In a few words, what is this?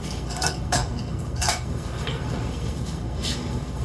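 handling objects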